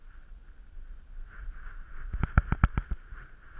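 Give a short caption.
Handling noise from a camera worn by a running dog.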